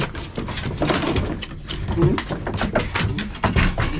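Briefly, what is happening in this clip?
Beagles whining and yelping in short rising-and-falling calls while they are handled and loaded into a plastic dog crate, with knocks and rattles from the crate and truck bed.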